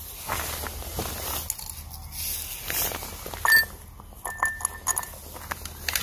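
Jacket rustling and a run of light clicks and knocks from handling an Umarex T4E HDS 68 shotgun. The sharpest click, with a short metallic ring, comes a little past halfway.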